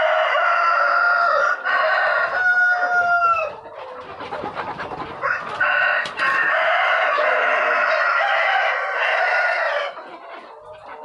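KUB chickens calling loudly in the coop: two long, drawn-out calls of about four seconds each, the first ending in a falling note, the second starting about five seconds in.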